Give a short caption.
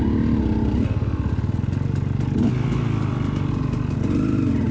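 Enduro motorcycle engine under way on a rough trail.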